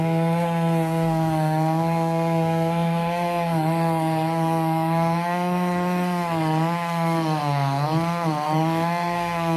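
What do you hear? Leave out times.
Chainsaw running at high revs while cutting into the base of a standing pine trunk, its pitch sagging and recovering again and again as the chain bites into the wood.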